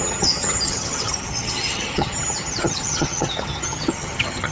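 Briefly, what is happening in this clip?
Small birds chirping and twittering over a steady outdoor background, with a few sharp knocks.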